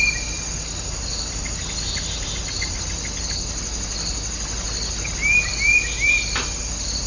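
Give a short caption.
Insects chirping steadily in a high, evenly repeating pulse over a constant high hiss.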